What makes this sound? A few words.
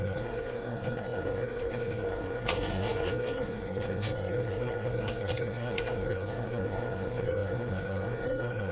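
hum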